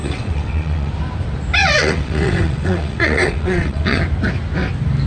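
Puppy whimpering: a high whine that slides down in pitch about one and a half seconds in, followed by several shorter whimpers.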